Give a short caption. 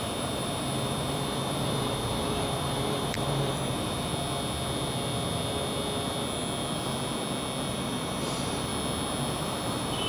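Permanent-makeup tattoo pen machine running steadily with a high buzz and hum while it draws hair strokes.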